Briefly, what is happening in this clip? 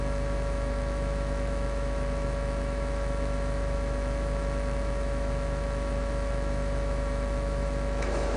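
Steady electrical mains hum with a buzz and no voices.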